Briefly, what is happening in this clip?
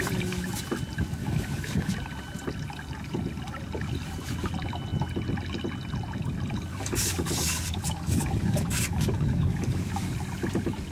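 Water lapping and trickling around a small fishing boat, under a low rumble of wind on the microphone, with a few sharp knocks on the boat.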